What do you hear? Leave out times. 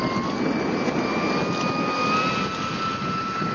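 Propeller motor of a radio-controlled seaplane whining as it taxis on the water, its pitch stepping up and sliding down with the throttle.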